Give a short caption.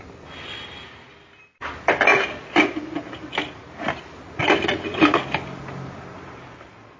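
Pressure cooker whistling.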